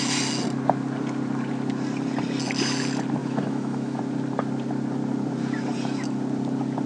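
A boat motor hums steadily at a low pitch, with three short hissy splashes as a hooked redfish thrashes at the surface.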